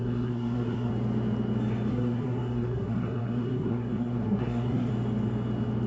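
Steady low electrical hum of running household appliances, with a faint click or two.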